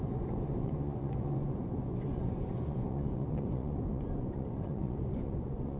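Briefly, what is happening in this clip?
A car driving on the road, heard from inside the cabin: a steady low rumble of tyres and engine.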